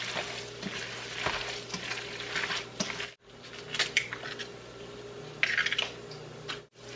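Gloved hands mixing raw ground meat in a stainless steel bowl, with soft squelching and light clinks against the metal, over a steady low hum. Dry oats are poured into the bowl near the end, and the sound cuts out briefly twice.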